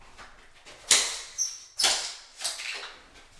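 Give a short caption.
Plastic Raimondi tile-leveling clips being knocked off a freshly set tile floor: about half a dozen sharp plastic snaps and knocks as the clip tops break away and leave their red bases in the grout joints.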